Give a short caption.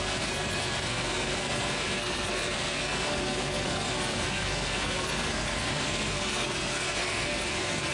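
Dog-food production line machinery running: a steady, dense mechanical din of motors, fans and a rotating drum, with a couple of steady hum tones under it.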